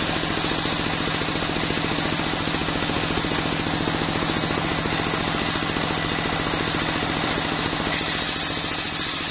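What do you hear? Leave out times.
Homemade engine-driven circular saw table running steadily, its blade cutting through coconut wood with a high hiss over the steady engine tone.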